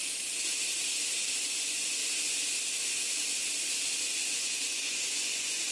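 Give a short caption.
Hot air rework station blowing a steady hiss over the circuit board as the replacement Xbox Series X power connector's solder joints are reflowed with fresh flux.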